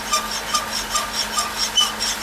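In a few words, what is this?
machine tool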